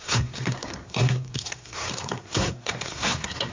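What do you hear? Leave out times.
Hands squishing, pressing and stretching a bowl of fluffy slime: dense, irregular crackling and popping, with sticky tearing sounds as it pulls apart.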